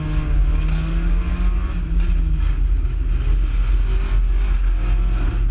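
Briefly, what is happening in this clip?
Race car engine heard from inside the car at speed, revving up and easing off again and again over a steady low rumble.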